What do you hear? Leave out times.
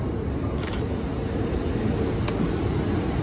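Class 150 Sprinter diesel multiple unit drawing into the platform, a low rumble growing louder as it nears, with a couple of sharp clicks.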